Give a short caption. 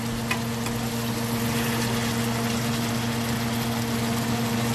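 Chicken and ginger stir fry simmering in its sauce in a wok, a steady bubbling hiss over a constant low hum.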